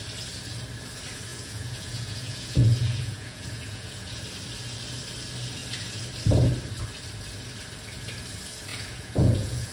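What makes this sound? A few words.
water tap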